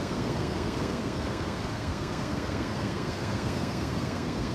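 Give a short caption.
A steady rushing noise like surf or wind, with no distinct strokes or tones.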